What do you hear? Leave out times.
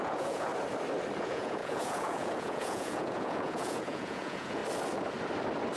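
Engine of a six-wheeled truck-trial vehicle running steadily under load as it climbs a steep dirt slope.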